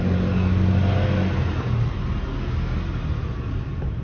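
A motor vehicle passing nearby, its engine loudest in the first two seconds and then fading away.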